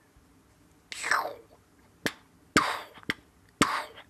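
Beatboxing, or mouth percussion: sharp clicks and breathy hissing bursts in a loose beat, about two a second after the first second.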